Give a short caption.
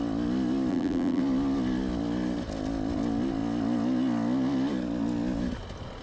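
Husqvarna dirt bike engine under load on a hill climb, its pitch rising and falling as the rider works the throttle.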